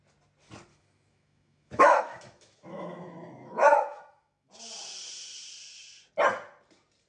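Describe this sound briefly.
Beagle puppy barking at an upright stick vacuum cleaner.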